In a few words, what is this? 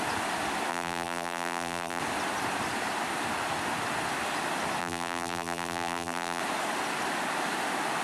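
river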